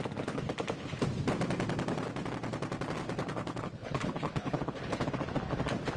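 Heavy automatic gunfire in a firefight: dense, overlapping rifle and machine-gun shots, with a brief lull about three and a half seconds in followed by a long, rapid, evenly spaced machine-gun burst.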